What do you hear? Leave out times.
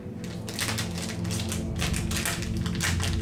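Foil trading-card booster pack being torn open by hand.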